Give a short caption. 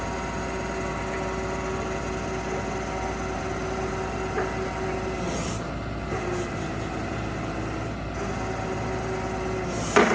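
Cummins 6.7L turbo diesel of a Ford F750 digger derrick truck running to drive the boom hydraulics, with a steady whine that shifts in pitch a few times as the boom is worked.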